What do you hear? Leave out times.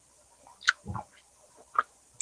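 Close-miked mouth sounds of chewing fatty stewed pig's tail: about a dozen short, irregular clicks and smacks.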